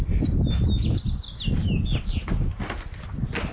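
A bird calls a quick run of high chirps that falls in pitch toward its end, lasting about two seconds, over a low rumble and scattered knocks.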